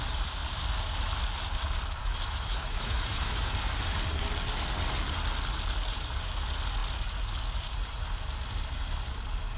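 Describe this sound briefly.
Motorcycle riding at road speed: a steady rush of wind on the microphone over the engine running evenly, with no gear changes or revving.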